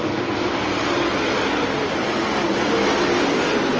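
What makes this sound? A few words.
race car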